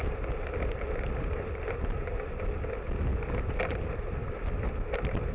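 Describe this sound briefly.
Road and wind noise from a rear-facing camera on a moving road bicycle: a loud, steady rumble with wind buffeting the microphone, a constant hum, and scattered small rattles and clicks.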